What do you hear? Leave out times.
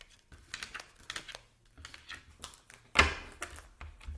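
Tarot cards being swept up off a wooden tabletop and gathered into a deck: paper cards sliding and flicking.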